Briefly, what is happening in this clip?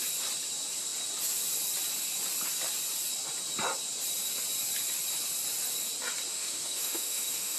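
Outdoor insect chorus: a steady high hiss with a thin continuous tone.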